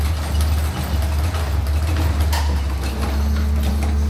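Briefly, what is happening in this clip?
Autocar ACX garbage truck with a Rapid Rail side-loader arm, its diesel engine running with a steady low drone while it idles at the curbs.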